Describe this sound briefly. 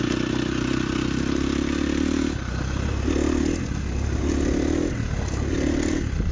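KTM 350 SX-F's single-cylinder four-stroke engine being ridden hard, revving up and down with the throttle.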